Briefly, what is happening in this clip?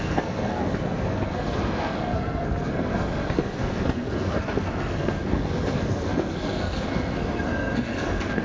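Freight cars rolling past at close range: a steady loud rumble of steel wheels on rail, with continual clicking over the rail joints.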